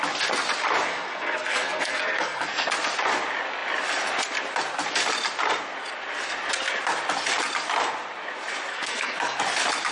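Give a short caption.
Automatic mask earloop welding machine running.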